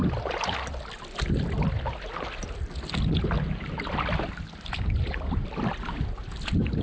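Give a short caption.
Canoe paddle strokes dipping and pulling through lake water, with splashing and water slapping against the hull.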